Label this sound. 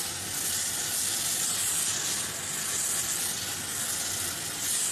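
gas torch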